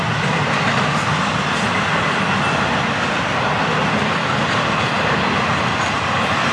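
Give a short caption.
Freight train of intermodal flatcars rolling past at close range: a steady rumble of steel wheels on rail.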